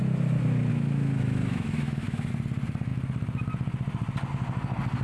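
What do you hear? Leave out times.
Bored-up Yamaha Mio scooter's single-cylinder engine through an F2racing Trioval M.1 aftermarket silencer.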